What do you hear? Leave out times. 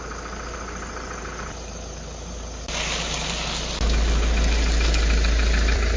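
Motorhome engine running.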